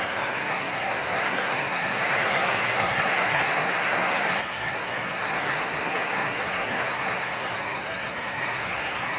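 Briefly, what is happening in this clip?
Steady rain falling on leafy plants, an even wash of sound.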